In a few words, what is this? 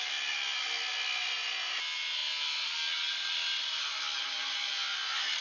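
power saw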